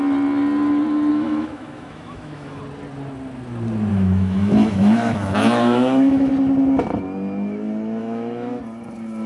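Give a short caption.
Rally car engine held at high revs.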